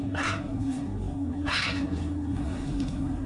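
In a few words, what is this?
parrot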